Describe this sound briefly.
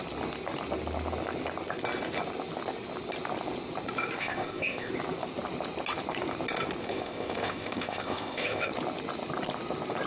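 Chicken and mushroom stew simmering in a cast iron potjie pot with a steady bubbling, while a metal spoon clinks now and then against the pot as sauce is scooped up.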